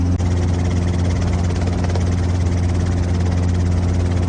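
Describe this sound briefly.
Robinson R22 helicopter's four-cylinder piston engine: a few clicks and knocks.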